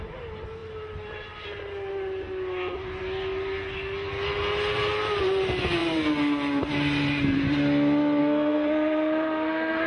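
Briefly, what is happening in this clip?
Sport motorcycle engine running hard at high revs at highway speed, with wind rush.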